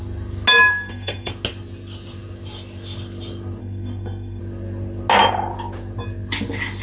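A drinking glass clinks sharply against a ceramic bowl with a brief ringing tone as sugar is tipped from it into beaten eggs. A second ringing clink comes about four and a half seconds in. Near the end a whisk scrapes and beats the eggs and sugar in the bowl.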